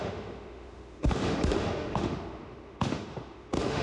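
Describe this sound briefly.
Aerial fireworks display.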